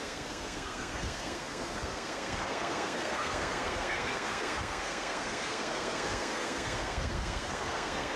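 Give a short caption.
Ocean surf breaking and washing up a sandy beach.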